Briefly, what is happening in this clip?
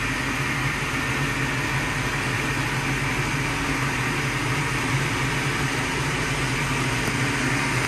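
Steady low engine hum with a constant drone during the pushback of an Ilyushin Il-76TD cargo jet, its main engines not yet started.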